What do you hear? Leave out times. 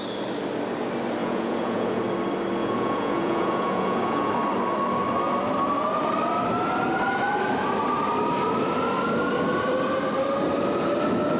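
Rome Metro electric train pulling out and accelerating past: the traction motors whine, rising steadily in pitch over the rumble of the cars.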